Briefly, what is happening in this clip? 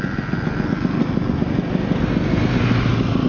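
Two-stroke Vespa scooter engine running hard under throttle during a fast ride, with wind buffeting the microphone.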